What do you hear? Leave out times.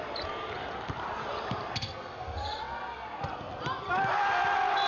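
Basketball being dribbled on a hardwood gym court during play, the ball's repeated bounces mixed with players' and spectators' voices.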